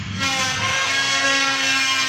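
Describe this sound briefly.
Electric hand planer motor running loud.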